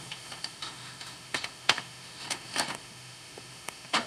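Starlink Mini antenna being handled and set down into its roof-rack mount: a string of light clicks and knocks, heaviest near the end, over a faint steady low hum.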